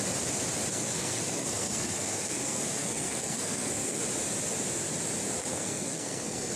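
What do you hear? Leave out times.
Muddy floodwater rushing over rocky rapids, a steady roar of water that slowly grows a little fainter.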